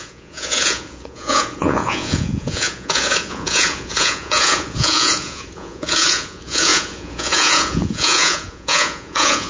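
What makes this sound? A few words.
mortar scraping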